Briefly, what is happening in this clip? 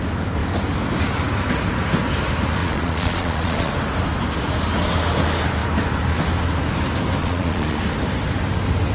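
Freight train rolling past: tank cars and freight cars rumbling steadily, with wheels clicking over the rail joints.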